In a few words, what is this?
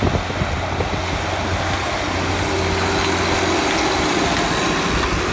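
tractor engine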